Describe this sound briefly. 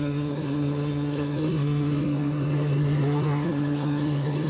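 Diesel engine of a Komatsu hydraulic excavator running at a steady speed.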